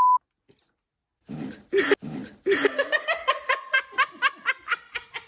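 A short, steady beep of a TV test-card tone lasting about half a second. After a second of silence, two women burst out laughing loudly, going into rapid rhythmic peals of laughter, about six a second.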